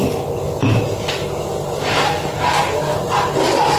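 Kitchen handling sounds: a sharp knock of something set down about a second in, then a few soft knocks and rustling as ingredients and utensils are moved about.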